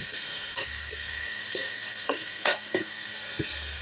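Craft knife blade scraping and slicing at the packing tape and plastic wrap of a parcel: a scatter of short, faint crinkles and clicks, one a little louder about two and a half seconds in.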